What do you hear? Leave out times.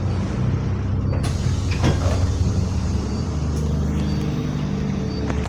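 Diesel engine of a stationary single-deck bus idling, heard from inside the saloon as a steady low hum with a few short knocks.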